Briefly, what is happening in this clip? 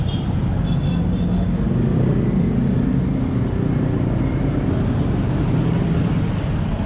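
Busy street traffic: vehicle engines running in a steady low rumble, with a few short high-pitched toots over it.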